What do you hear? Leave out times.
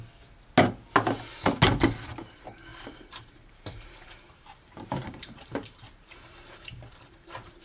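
Kitchen clatter of bowls and utensils being knocked and set down while salad is dished out.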